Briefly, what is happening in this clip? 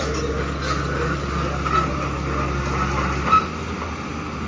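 Engine of a heavy vehicle running steadily with a low drone.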